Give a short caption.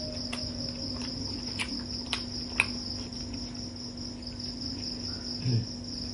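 Crickets chirring steadily at a high pitch, over a low steady hum. A few short clicks and mouth smacks come from eating rice with the fingers off a plate.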